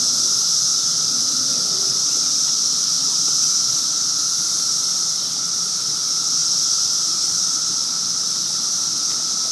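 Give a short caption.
Dense chorus of 17-year periodical cicadas: a loud, steady high-pitched drone with a fainter, lower-pitched hum beneath it, swelling and easing slightly.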